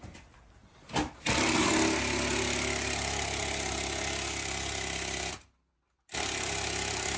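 Cordless impact wrench hammering on a rear-seat mounting bolt in two bursts: a long one of about four seconds, then a short break, then a second of about a second and a half. It runs on a battery down to one bar of charge.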